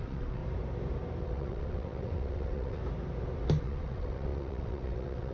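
Steady mechanical hum with a hiss of moving air, with one sharp click a little under three and a half seconds in.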